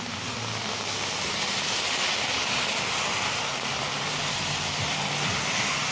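Heavy rain falling steadily, with a car passing on the wet street: tyre hiss on the wet road swells through the middle and fades, with a low engine hum under it.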